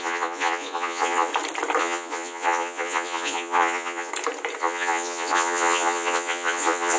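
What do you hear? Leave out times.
Breaded bread rolls deep-frying in hot coconut oil in a nonstick pan: a steady crackling sizzle of bubbling oil.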